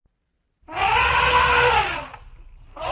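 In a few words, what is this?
elephant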